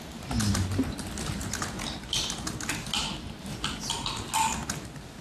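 Computer keyboard and mouse being operated: an irregular run of light key and button clicks that stops about four and a half seconds in.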